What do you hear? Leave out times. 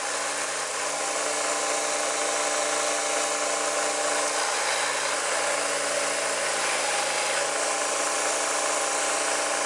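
Power grinder running steadily with the rasp of abrasive grinding a steel saw-blade blank.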